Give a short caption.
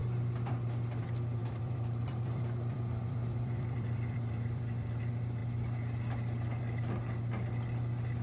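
Komatsu PC600LC-8 excavator's six-cylinder turbo-diesel engine idling, a steady low drone that holds even throughout.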